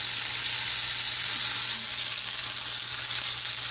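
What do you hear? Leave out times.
Eggs frying in avocado oil in a nonstick skillet, a steady sizzle that doesn't let up.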